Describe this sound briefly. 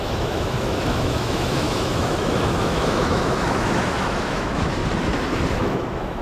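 Sea surf washing against the boulders of a rock jetty, with wind buffeting the microphone.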